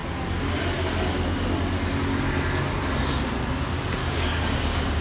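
Steady motor-vehicle noise: a continuous low rumble with hiss.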